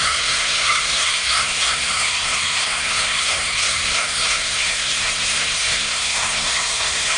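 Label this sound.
electric toothbrush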